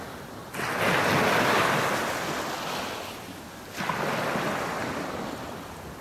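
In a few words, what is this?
ocean waves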